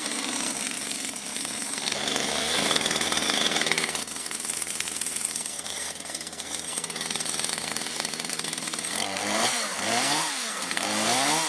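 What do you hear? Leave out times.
STIHL MS211 two-stroke chainsaw engine running after its crankshaft seals were replaced.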